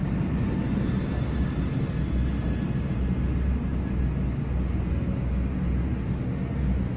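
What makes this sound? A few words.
jet engine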